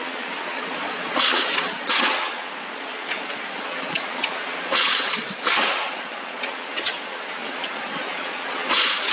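Semi-automatic wrap-around labeling machine running three labeling cycles about four seconds apart. In each cycle its air-driven pressing head clacks down and back up with a short rush of air, the two strokes under a second apart, over a steady hiss.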